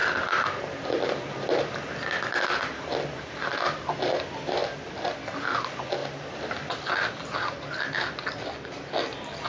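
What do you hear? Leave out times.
Close-miked biting and chewing of water-soaked pieces of roasted nakumatt, giving wet crunches in clusters of sharp crackles.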